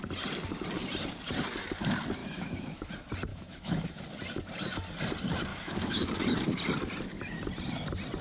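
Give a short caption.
Battery-electric RC monster trucks (Traxxas E-Revo 2.0 and X-Maxx) driving and jumping over a pile of crushed stone: tyres scrabbling and gravel crunching and rattling in a dense run of clicks and knocks, with the electric motors whining up and down as they accelerate.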